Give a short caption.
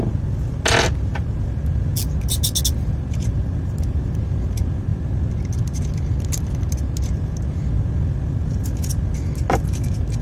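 Small steel screwdriver bits and bit holders clicking and clinking as they are handled and set down on a wooden desk: scattered light ticks with a few louder clacks, over a steady low hum.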